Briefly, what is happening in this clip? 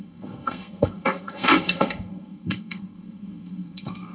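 Clicks and knocks of a plastic LEGO Powered Up remote controller being handled and its buttons pressed.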